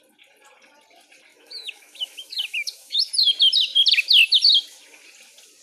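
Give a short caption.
Lemon-bellied white-eye (kecial kuning) singing in bursts of rapid, tightly packed high chirping notes.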